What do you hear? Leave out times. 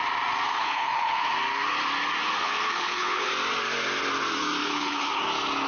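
1970 Pontiac GTO Judge doing a burnout.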